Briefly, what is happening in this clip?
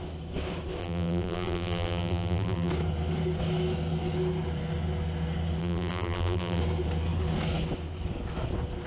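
Kubota skid-steer loader's diesel engine running steadily, its pitch rising and falling as it works lifting hay bales, with a few knocks.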